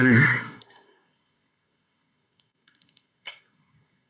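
A man's voice for the first second, then a few faint computer mouse clicks in the last second and a half, the last of them a double-click that opens a program.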